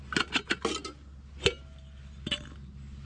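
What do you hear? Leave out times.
Camp cookware clinking and knocking in a run of sharp, separate strikes.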